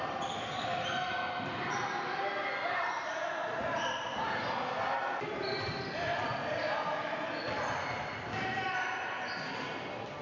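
Overlapping voices of players and spectators chattering in a large gymnasium, with a basketball bouncing on the hardwood court.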